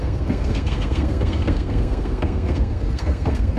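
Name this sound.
train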